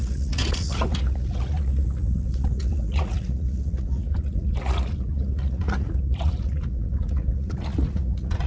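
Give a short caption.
Small waves lapping and slapping against the side of a drifting fishing boat, as irregular short splashes and knocks over a steady low rumble.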